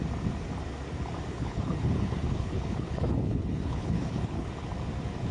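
Wind buffeting the microphone: an uneven low rumble that swells and dips with the gusts.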